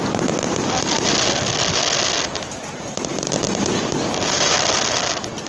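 Aerial fireworks bursting and crackling, with clusters of rapid crackles about a second in and again midway. A single sharp thump near the end.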